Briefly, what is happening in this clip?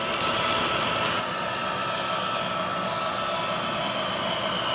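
HO-scale model train running.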